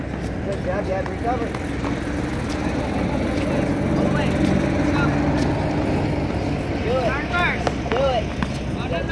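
Low motor rumble, swelling to its loudest about halfway through and then easing off, in the manner of a passing engine. Several short, high rising-and-falling calls come near the end.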